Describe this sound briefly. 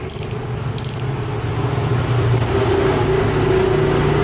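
Spinning fishing reels being handled: fast ratchet-like clicking from the reel's works.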